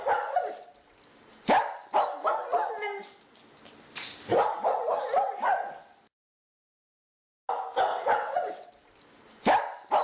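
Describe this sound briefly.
A dog barking and yipping in about five short bursts of several barks each.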